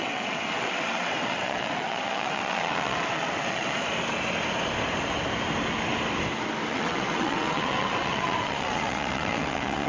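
Kubota DC70 crawler combine harvester climbing a steep bank under load: its engine and threshing machinery run steadily and loudly, with a faint whine that rises and falls in pitch midway.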